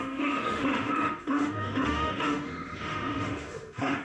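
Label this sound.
pig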